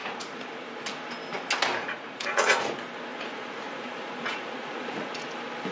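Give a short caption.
Pots and pans being handled on a kitchen counter, with several short clanks and knocks.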